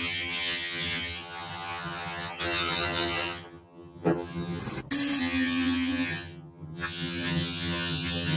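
A handheld electric spin scrub brush running and scrubbing wet surfaces: a low motor hum under the brushing noise, in several short cuts that start and stop abruptly. About midway there is a quieter stretch of tap water running, with one knock.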